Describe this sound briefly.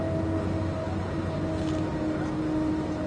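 Kirow Multi Mover heavy transporter running as it rolls slowly on its large tyres.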